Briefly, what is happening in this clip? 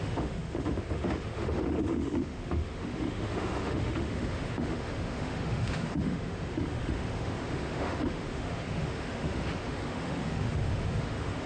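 Kayak gear being handled: scattered knocks, clatter and rustling from items moved around inside a plastic kayak. Under it runs a steady rushing noise.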